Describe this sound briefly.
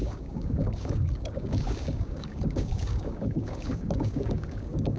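Wind buffeting the microphone of a camera on a sit-on-top kayak at sea, a steady low rumble, with water lapping at the hull and scattered small knocks and splashes.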